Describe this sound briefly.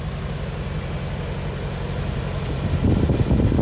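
2019 Mercedes-AMG G 63's twin-turbo V8 idling steadily.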